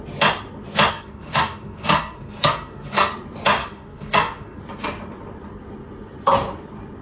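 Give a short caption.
Knife chopping carrots on a wooden chopping board.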